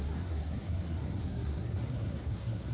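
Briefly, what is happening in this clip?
Steady low rumble of outdoor background noise at night, with a few faint clicks.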